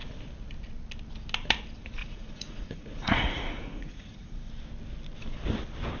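Small clicks and scrapes of wire and a screwdriver on the brass terminals of a plastic switch board as it is handled and wired, with a short scraping rustle about three seconds in.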